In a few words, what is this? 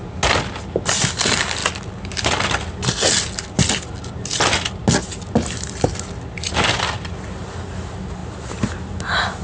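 rustling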